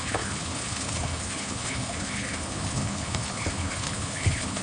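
Food sizzling in a frying pan: a steady hiss with scattered crackles and pops.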